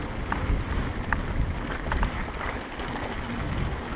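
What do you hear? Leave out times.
Mountain bike ridden over a dirt trail, with wind buffeting the microphone as a low rumble and scattered sharp clicks and rattles from the bike and trail.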